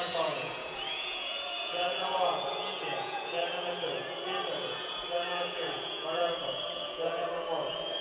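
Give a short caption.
Indistinct voices echoing in a large indoor arena hall, with no clear words.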